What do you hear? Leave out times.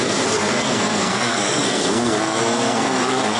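Racing sidecar motocross outfits' engines revving hard on a dirt track, the pitch swinging up and down again and again as the throttle opens and closes.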